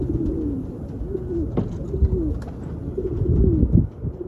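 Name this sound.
pigeon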